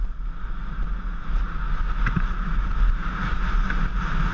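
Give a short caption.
Mountain bike descending fast on a dirt forest trail, picked up by an action camera riding along.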